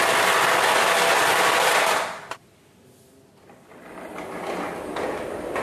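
Many marbles rattling down wavy wooden and plastic marble-run tracks, a dense rapid clatter that cuts off suddenly about two and a half seconds in. After a second of quiet comes fainter scraping and rattling as a plastic toy dump truck loaded with marbles is handled.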